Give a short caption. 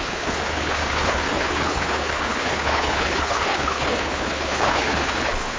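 Surf washing onto a sandy beach: small waves breaking in the shallows, making a steady rush of water.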